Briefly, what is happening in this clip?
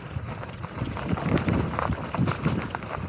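Mountain bike riding fast down a dirt singletrack strewn with dry leaves: tyres rumbling and crunching over the ground, with the bike rattling and knocking over bumps. Wind noise on the microphone.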